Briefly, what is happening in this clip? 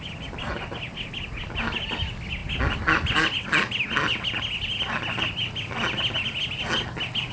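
A group of ducklings peeping rapidly and continuously.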